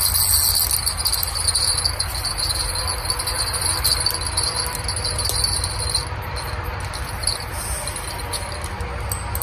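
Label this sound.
insects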